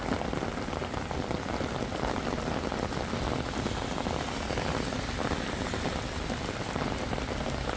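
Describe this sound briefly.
Heavy rain falling steadily, a dense patter of countless drops.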